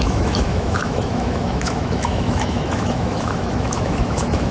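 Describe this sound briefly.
English bulldog chewing a mouthful of food.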